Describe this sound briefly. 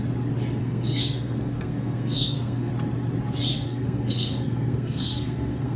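A small bird chirping.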